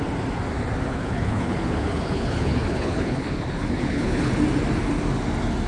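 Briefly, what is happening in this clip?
Road traffic on a city street.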